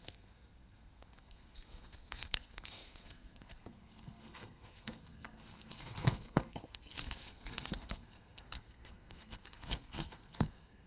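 Handling noise of a homemade PVC spud gun: scattered clicks, knocks and rustling, with one sharp click about two and a half seconds in and a busier stretch of scraping and knocking past the middle.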